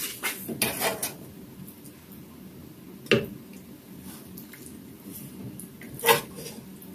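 Tableware handled on a table: a few light clicks and clatter early on, then two sharp knocks about three seconds apart, over a steady low hum.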